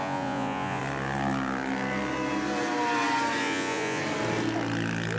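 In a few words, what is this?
ATV engine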